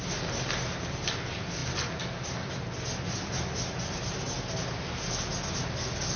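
Marker pen writing on a flip-chart pad: a run of short, squeaky scratching strokes as the words are written out.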